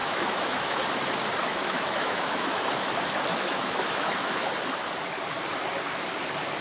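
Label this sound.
creek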